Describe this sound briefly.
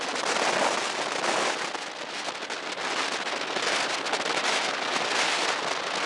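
Bass boat running at speed: heavy wind buffeting on the microphone over the steady drone of its outboard motor.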